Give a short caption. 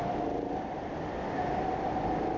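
Go-kart's small engine running hard, its pitch rising and falling again and again as it accelerates out of corners and backs off into them, heard up close from the kart itself.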